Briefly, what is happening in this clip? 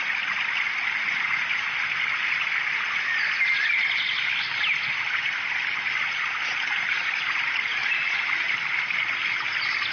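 Several birds chirping and calling over a steady high hiss.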